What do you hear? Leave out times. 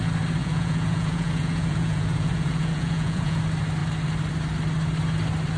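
Engine of a vintage open two-seater car idling steadily.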